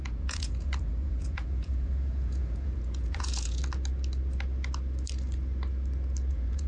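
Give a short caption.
Eurasian tree sparrows pecking and cracking seeds in plastic feeding trays close to the microphone: quick, irregular sharp clicks and crunches.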